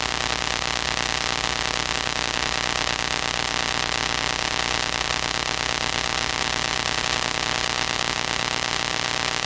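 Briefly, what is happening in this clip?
Steady hiss with a faint constant hum underneath and no other sound: the noise floor of a silent home-movie film transfer.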